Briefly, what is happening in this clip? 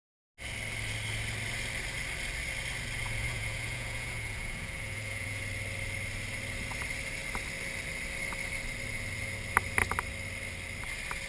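Motorcycle engine running at road speed, heard from a camera mounted on the bike, mixed with wind noise and a steady high whine.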